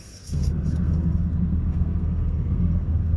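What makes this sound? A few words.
car interior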